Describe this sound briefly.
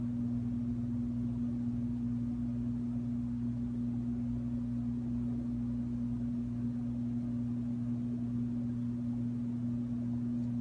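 Steady electrical hum, one low tone with a deeper drone under it, unchanging throughout.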